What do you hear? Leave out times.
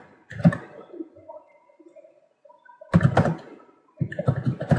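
Computer keyboard being typed on: a few separate keystrokes, a short pause.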